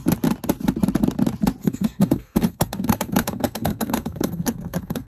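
Fast, aggressive ASMR tapping and scratching close to the microphone: a dense, rapid run of taps, several a second.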